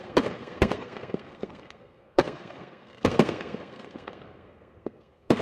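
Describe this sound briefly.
Class 2 consumer fireworks firing shot after shot.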